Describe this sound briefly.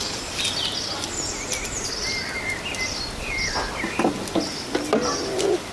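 Hand saw cutting through a thin branch: a few short bursts of strokes.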